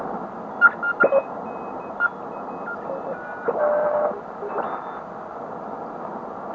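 Tecsun PL-660 shortwave receiver's speaker giving steady band hiss as it is tuned up through the 7 MHz amateur CW band. Morse code carriers beep in and out at different pitches as the dial passes them, with a few sharp louder blips about half a second in.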